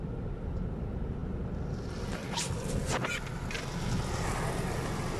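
Automatic car wash heard from inside the car: a steady low rumble of the wash machinery. About one and a half seconds in, water spray begins hissing against the glass, with a few sharp slaps as the jets hit.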